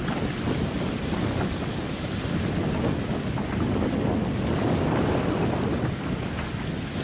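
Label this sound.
wind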